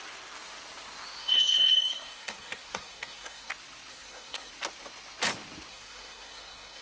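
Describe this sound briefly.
A car pulling up, its engine and tyres making a steady noise.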